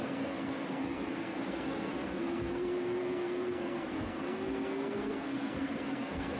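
Model trains running on a layout: a steady hum and rush of motors and wheels, with a whining tone that holds for a second or two midway and then glides a little higher before fading.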